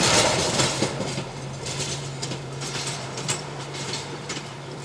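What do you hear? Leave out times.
Narrow-gauge forest railway train on the move.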